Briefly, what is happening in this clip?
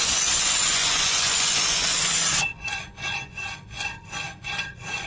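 Angle grinder with an abrasive disc grinding the steel of a rusty shovel blade and its socket, a loud steady grinding.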